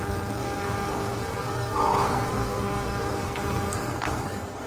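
Steady electrical mains hum, with a brief rustle about two seconds in and two small sharp clicks near the end, the second the louder.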